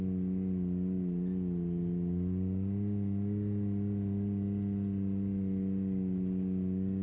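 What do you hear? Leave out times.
Off-road vehicle's engine running while riding along a dirt trail.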